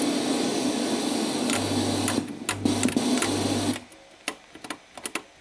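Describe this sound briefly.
Hiss and rushing noise from a recapped EQ-1800 stereo graphic equalizer, changing tone as its sliders are moved.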